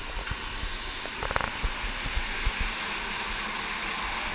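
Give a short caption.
Steady rush and hiss of seawater moving in a sea cave.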